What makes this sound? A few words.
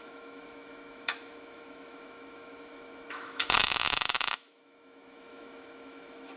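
welder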